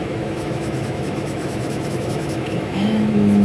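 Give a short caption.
Graphite pencil shading on drawing paper: soft, steady scratching of the lead in short strokes.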